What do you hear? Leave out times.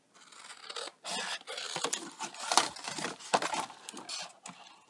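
Scissors cutting through cardstock in a series of snips.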